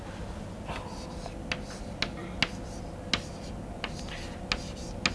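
Chalk on a blackboard as numbers are written: a string of faint, scattered light taps and ticks.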